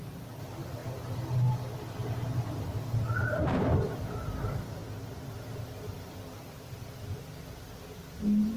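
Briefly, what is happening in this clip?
Low rumbling background noise from a phone voice recording in an empty building.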